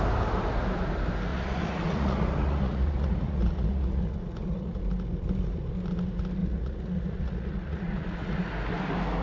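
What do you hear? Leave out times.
Steady wind rumble on the microphone of a camera riding along on a road bicycle, mixed with tyre and road noise.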